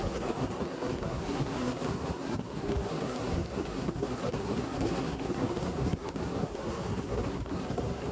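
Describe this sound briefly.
Open tour boat running fast on a river: the rush of water from its wake and wind buffeting the microphone.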